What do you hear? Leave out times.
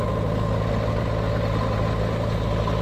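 Diesel engines of a Swaraj 744 FE tractor and a JCB 3DX backhoe loader running steadily at idle, with a few brief rushes of noise cutting in now and then.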